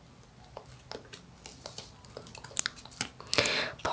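Slime squeezed and pressed between fingers, giving faint sticky clicks and pops that come more often as it goes on, with a louder, longer squish about three and a half seconds in.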